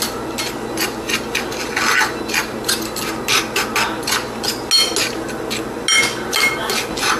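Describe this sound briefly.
Metal spoon stirring sugar and ground cinnamon on a glazed ceramic plate: an irregular run of gritty scrapes, broken by several sharp clinks of the spoon against the plate.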